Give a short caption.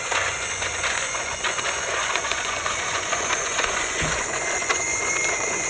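Toy articulated trolleybus and tram rolling over rough concrete.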